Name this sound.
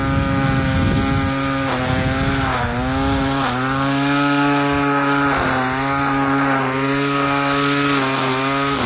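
RC airplane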